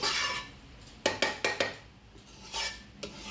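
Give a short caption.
A spoon scraping and spreading thick chicken masala over rice in a large aluminium pot, in a series of short strokes.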